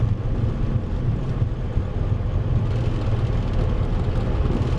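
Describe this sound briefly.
Cockpit noise of a Boeing 737-400F rolling on the ground after landing: a steady low rumble of the aircraft.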